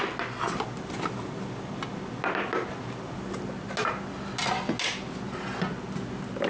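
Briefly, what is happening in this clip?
Kitchen clatter of metal pizza pans and utensils.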